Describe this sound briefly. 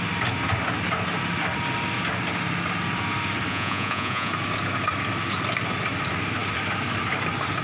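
Hitachi hydraulic crawler excavator's diesel engine running steadily as it digs soil, with a few faint knocks from the bucket and boom.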